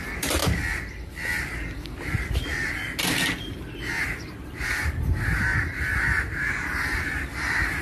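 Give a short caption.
A group of crows cawing over and over without let-up: agitated calls from adult crows guarding a grounded sick young crow.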